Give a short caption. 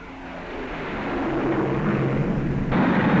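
Avro Shackleton's four Rolls-Royce Griffon piston engines with contra-rotating propellers drone as the bomber flies past, growing steadily louder.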